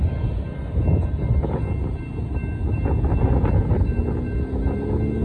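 Union Pacific freight train of gravel hopper cars rolling past on the rails: a steady low rumble with a few knocks. From about four seconds in, a road vehicle's engine hum rises over it.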